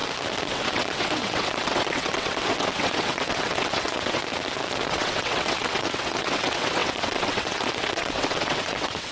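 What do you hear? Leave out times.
Steady rain falling on the tarp and air tent overhead, a dense patter of drops.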